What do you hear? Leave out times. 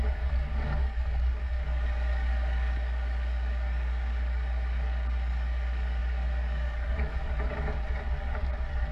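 Jarcrac Dual small tracked forest machine driving through snow: its engine running steadily, with the rattle of its rubber tracks and running gear over a deep, constant low hum.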